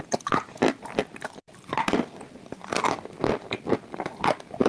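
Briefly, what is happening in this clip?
Close-up crunching and chewing of chunks of edible clay coated in clay paste: many sharp, irregular crunches as the clay is bitten and ground between the teeth.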